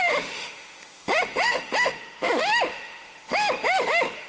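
Air drill with a 5/16 in. bit drilling holes for through bolts. It is worked in trigger bursts, each a whine that rises in pitch as the motor spins up and falls as it slows. A steady whine winds down just after the start, followed by a string of about nine short bursts.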